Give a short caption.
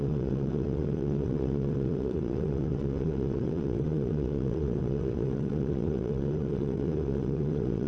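Steady cabin roar inside an Airbus A220-300 on descent, heard from a window seat beside the wing: airflow over the fuselage and the hum of its Pratt & Whitney PW1500G geared turbofan engines, deep and even throughout.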